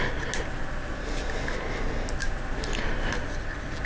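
A few faint, scattered clicks and taps of fingers handling a bare laptop-size hard drive and its metal casing.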